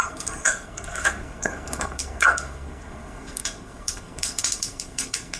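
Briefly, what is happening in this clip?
Small glass dropper bottle handled with rubber-gloved fingers: a run of small, irregular clicks and taps as the dropper cap is worked loose.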